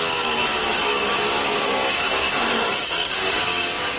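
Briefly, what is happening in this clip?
Angle grinder grinding the heads off steel rivets, its whine wavering and dipping in pitch as it bears into the metal.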